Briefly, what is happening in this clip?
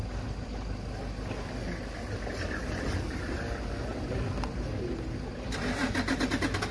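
Safari vehicle's engine idling with a steady low rumble.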